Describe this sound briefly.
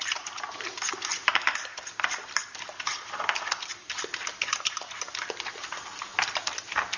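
Eggs being beaten by hand with a metal utensil in a ribbed glass bowl: a fast, continuous clatter of metal tapping and scraping against the glass.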